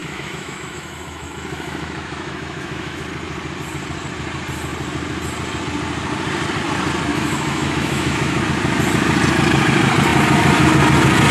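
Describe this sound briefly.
Diesel-electric locomotive hauling a passenger train as it approaches. Its engine's steady drone grows louder throughout as the train draws near.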